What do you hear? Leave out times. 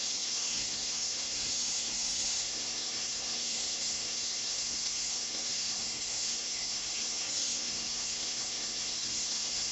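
Kitchen faucet running in a steady stream into a stainless steel sink.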